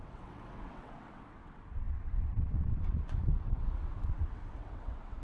Redheugh Bridge/Scotswood Rd, Newcastle upon Tyne, UK - Redheugh Bridge/Scotswood Road, Newcastle upon Tyne
Redheugh Bridge/Scotswood Road.
6 May 2017